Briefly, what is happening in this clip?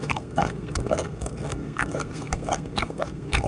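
Skate nose (hongeo-ko) being chewed close to the microphone.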